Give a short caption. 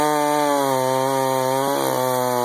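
Ported Homelite 8800/540 hybrid two-stroke chainsaw cutting through a large log at full throttle.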